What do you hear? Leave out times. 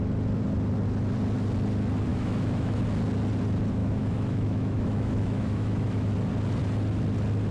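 Zodiac boat's outboard motor running under way in a steady drone.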